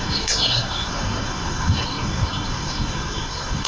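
Two sharp clicks of a computer mouse button, one about half a second in and a louder one near the end, over faint room noise.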